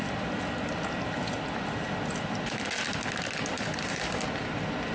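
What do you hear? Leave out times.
Plastic bag of shredded cheese crinkling as it is handled and tipped over a steel mixing bowl.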